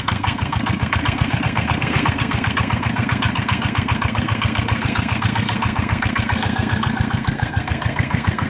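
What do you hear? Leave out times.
An engine idling steadily off-screen, its firing an even rapid beat that does not change.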